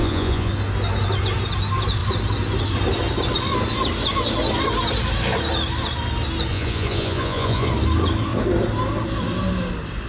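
Birds calling, with quick chirping trills that fade out about two-thirds of the way through, over a steady low hum.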